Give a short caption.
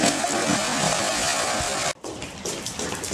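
Bicycle tyres rolling over wooden gazebo deck boards, a steady rushing noise with small clicks and rattles.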